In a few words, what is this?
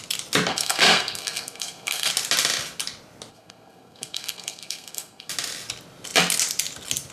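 plastic bag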